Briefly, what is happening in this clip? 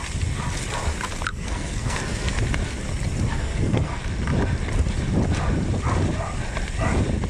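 Mountain bike rolling fast down a dirt downhill trail: tyres running over dirt and leaves and the bike knocking and rattling over bumps, over a steady low rumble of wind on the microphone.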